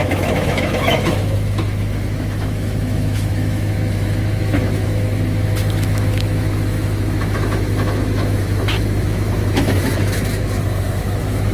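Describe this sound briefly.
Heavy diesel engines of a low-bed truck and an excavator running.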